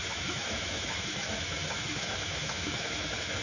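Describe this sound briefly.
Original Prusa Mini 3D printer running mid-print: a steady whir of its stepper motors and cooling fans, with faint ticks.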